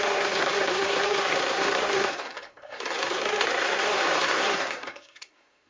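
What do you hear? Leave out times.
Janome electric sewing machine stitching in two runs.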